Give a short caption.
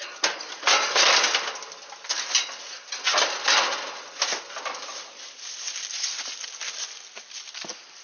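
Sheet-metal fan-grille top cover of an outdoor heat pump unit being set down on the cabinet and shifted into place: repeated irregular metal clanks, rattles and scrapes.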